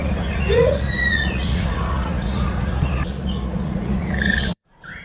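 Several birds chirping and whistling in short gliding calls over a steady low hum. The sound cuts off abruptly about four and a half seconds in, leaving only faint chirps.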